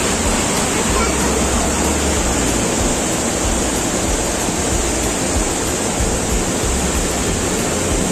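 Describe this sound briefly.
The Peguche waterfall: water falling in a steady, unbroken rush.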